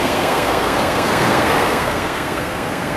Xinwu Dist., Taoyuan City - the waves
Beach, Sound of the waves, High tide time, Zoom H2n MS+XY